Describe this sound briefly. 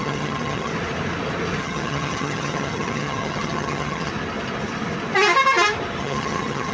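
Steady engine and road noise heard from inside a bus's cabin.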